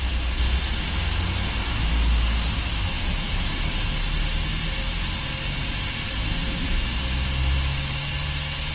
Av. R.Poincaré, Aix-en-Provence, Fr. - buzzing gas station
hum of a sort of gas station at Avenue Raimond Poincaré, silence after traffic...
(Sony PCM D50, EM172)